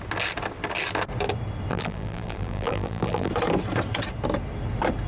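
A ratchet wrench with a 10 mm socket clicks in two short strokes, about half a second apart, as it loosens engine cover nuts. After about a second come a few scattered knocks and clunks over a low steady hum.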